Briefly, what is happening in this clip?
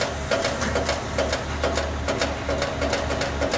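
Crane engine running steadily with a low pulsing hum.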